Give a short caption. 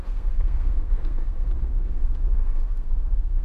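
Off-road vehicle driving along a muddy, rocky trail: a deep steady rumble with wind on the microphone.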